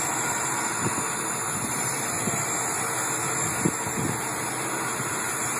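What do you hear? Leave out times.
Small electric radio-controlled helicopter's motor and rotors running steadily in flight: an even high whine with a rotor hiss.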